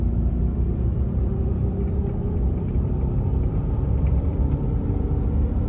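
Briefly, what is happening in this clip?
2005 Chevy Silverado's 6.0-litre Vortec gasoline V8 accelerating hard under full throttle from about 30 to past 60 mph, heard from inside the cab.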